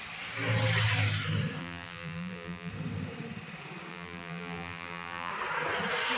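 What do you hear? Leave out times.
Motor vehicles passing on the road.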